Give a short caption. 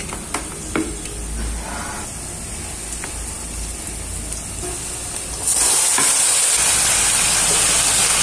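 Seeds and chopped tomatoes frying in hot oil in a metal pan, sizzling, while a metal spoon stirs and scrapes the pan.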